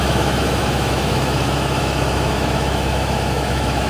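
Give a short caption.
Kubota M6060 tractor's diesel engine running while its front loader carries a stack of pallet lumber.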